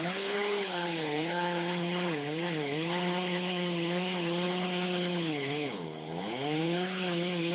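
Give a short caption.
Chainsaw engine running and being revved, its pitch repeatedly rising and falling.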